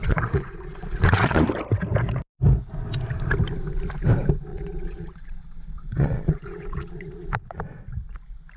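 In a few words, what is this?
water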